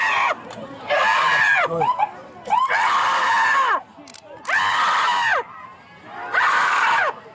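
A person screaming over and over: five loud cries, each about a second long, rising and then falling in pitch, with short pauses between them.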